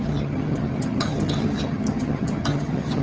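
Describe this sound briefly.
Metal spoon clinking and scraping against a stainless-steel pot as thick yogurt is scooped out onto flour: a run of small, irregular clicks.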